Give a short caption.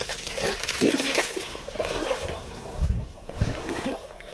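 Water sloshing and trickling in irregular surges, with a few low thumps.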